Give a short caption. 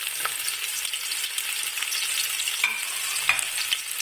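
Sliced onions frying in hot ghee, the sizzle starting abruptly as they are tipped into the pot, with scattered crackles throughout and a few knocks later on.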